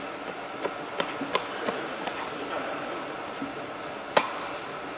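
Scattered sharp knocks of tennis balls on rackets and the hard court in an indoor tennis hall, a few close together in the first two seconds and the sharpest about four seconds in, over a steady hall hum.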